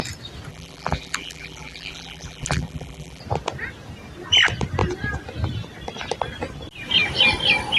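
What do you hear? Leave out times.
Common mynas calling.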